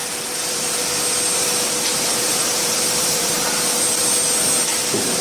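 Steady, loud machinery noise in a forging shop: an even rushing sound with a constant mid-pitched hum and no hammer blows.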